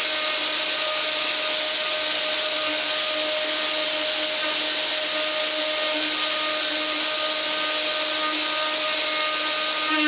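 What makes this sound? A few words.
CNC router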